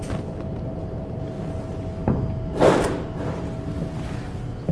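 Handling noise at a tripod-mounted DSLR: a soft click a little over two seconds in, then a brief louder rustling knock, with a faint steady hum underneath.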